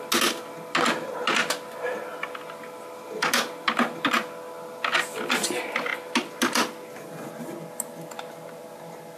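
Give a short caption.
Fingers typing a search on a device: irregular sharp taps and clicks in short clusters.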